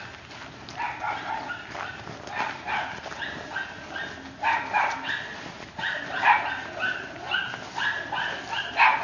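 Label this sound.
dog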